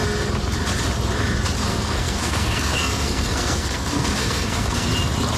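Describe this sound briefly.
Pedal boat's paddle wheel churning the water as it is pedalled: a steady low rumble under a continuous rushing noise.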